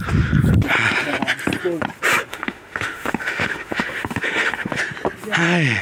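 People's voices in untranscribed talk, with footsteps scuffing and tapping on stone steps as they walk.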